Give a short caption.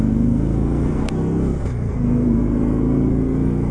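Harley-Davidson Freewheeler trike's Twin Cam 103 V-twin on its factory exhaust, heard from the rider's seat.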